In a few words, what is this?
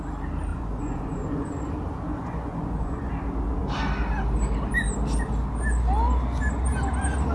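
puppy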